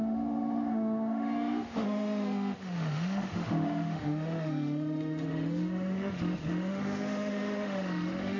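Rally car engine at high revs on a gravel stage, its pitch dipping briefly and climbing back every second or two at gear changes and lifts, over a hiss of gravel spray. The sound jumps abruptly a couple of times between separate passes.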